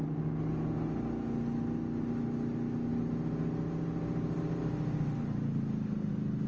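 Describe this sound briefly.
Motorboat engine towing a wakeboarder.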